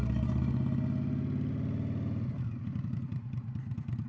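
Indian Scout Bobber's V-twin engine running at low speed. Its revs fall about halfway through and it settles into a slower, pulsing beat.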